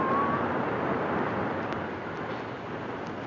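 Steady background of street traffic: a continuous even rumble and hiss of passing vehicles.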